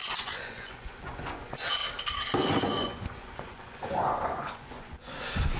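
A metal utensil clinking and scraping against a bowl and a griddle pan as tuna is spooned onto bread, with a ringing clink about two seconds in.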